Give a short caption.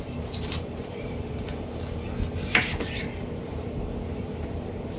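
Chef's knife chopping an onion on a wooden cutting board.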